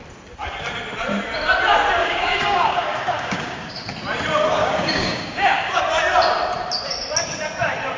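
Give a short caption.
Ball kicks and bounces on a wooden court, with players' shouts, echoing in a large sports hall.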